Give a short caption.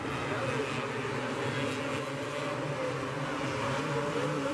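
A field of outlaw karts racing on a dirt oval, several engines running together in a steady, continuous drone.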